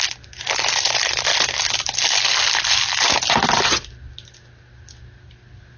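Clear plastic bag crinkling as it is handled and opened, for about four seconds, then stopping. A few faint clicks follow.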